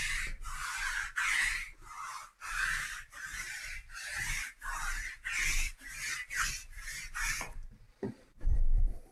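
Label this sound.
lint roller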